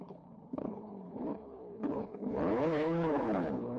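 Kawasaki KX125 two-stroke single-cylinder dirt bike engine, coming in suddenly with a few uneven blips of throttle, then revving up and down under way on a dirt track, the pitch rising, dropping and rising again in the second half.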